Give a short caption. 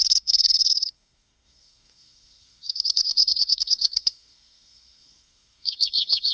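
Dark-eyed junco singing.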